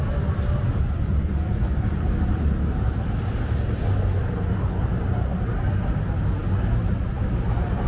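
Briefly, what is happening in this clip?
Street traffic: a steady low rumble of cars on a city street.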